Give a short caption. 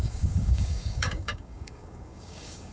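The blade-height crank of a Bosch GTS 635-216 table saw being turned by hand.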